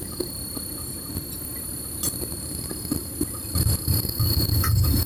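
Close-up eating sounds from a man chewing a breakfast of rice and fried food: scattered wet mouth clicks, then a run of louder low thumps in the last two seconds as he takes food from the table by hand. A faint, steady high-pitched whine sits underneath throughout.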